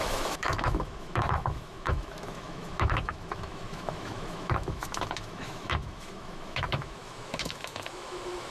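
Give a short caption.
Ground being cleared by hand: irregular clicks and knocks of loose stones and plants being pulled and moved, over a steady hiss of forest background.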